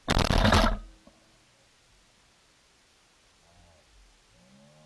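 A single shotgun shot about a third of a second in, very loud and close, recorded by the camera mounted on the gun itself, dying away within a second.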